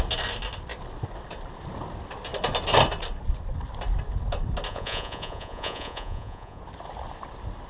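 Wind and water rushing past a sailboat under way, picked up by a deck-mounted GoPro. The rush comes in irregular surges, loudest about three seconds in and again near five seconds, with a fine rattle in the louder surges.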